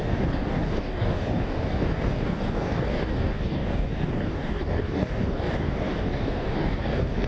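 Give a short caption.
Steady drone of a Tecnam P92 ultralight in flight: engine and rushing air blend into an even noise, heavy in the low range, that holds unchanged.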